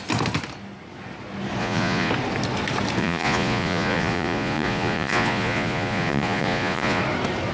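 A single loud, sharp bang with a short ring-out, followed about half a second later by two or three smaller knocks, then scattered light clicks and knocks over a low background hum.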